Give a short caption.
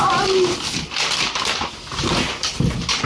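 Brown packing paper and cardboard rustling and crinkling as a child digs into a present box.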